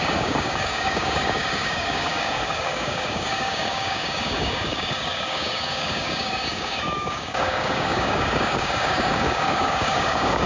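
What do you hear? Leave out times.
Shantui crawler bulldozer at work: its diesel engine running under load with the steel tracks clattering and squealing in a steady mechanical din.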